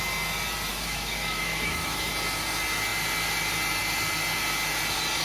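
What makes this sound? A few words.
meat grinder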